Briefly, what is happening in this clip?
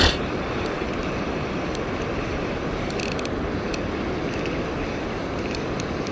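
Ryobi Smurf 1000 spinning reel being cranked slowly to retrieve a squid jig, with faint scattered ticks under a steady rushing background.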